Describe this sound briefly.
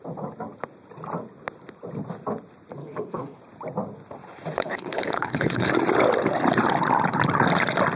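Water sloshing and splashing around a pedal-driven kayak, with scattered irregular knocks and clicks.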